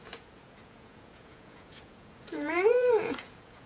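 A domestic cat meows once about two and a half seconds in: a single call, under a second long, that rises and then falls in pitch. Faint ticks of sticker paper being handled come before it.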